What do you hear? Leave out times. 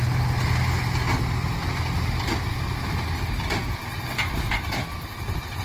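Fendt 939 tractor's six-cylinder diesel engine running steadily under load as it pulls a New Holland 1290 large square baler baling straw, with short knocks from the baler's works.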